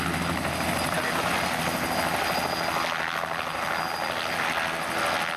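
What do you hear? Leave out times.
AutoGyro Cavalon gyroplane in flight, its Rotax 915 iS turbocharged four-cylinder engine and pusher propeller running steadily. The low engine tone fades and swells again as the gyroplane turns and passes.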